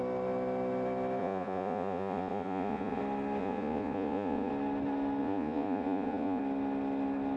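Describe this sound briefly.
Benelli TNT 600i's inline-four engine running at steady cruising revs on the move.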